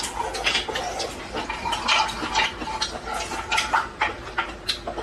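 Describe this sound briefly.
Scattered light clicks and taps of chopsticks and spoons against dishes and wooden bowls, mixed with small eating sounds, over a faint steady hum.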